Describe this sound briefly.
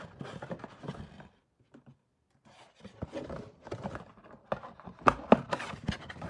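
Crinkling and tearing of a trading-card blaster box and its plastic-wrapped card packs as they are opened by hand, in irregular bursts with two short pauses.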